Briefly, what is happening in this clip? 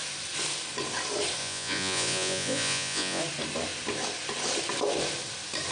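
A spatula stirring and scraping chicken frying in a thick masala in a kadai, over a steady sizzle with frequent clacks of the spatula against the pan.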